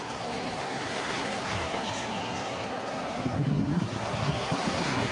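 Wind blowing, with gusts buffeting the microphone from a little past halfway.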